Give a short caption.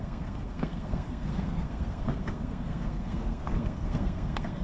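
Bicycle on a rough gravel track.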